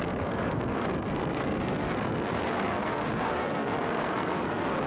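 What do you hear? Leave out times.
Loud, steady wind roar on the microphone of a camera riding along on a moving bike, with no breaks or changes.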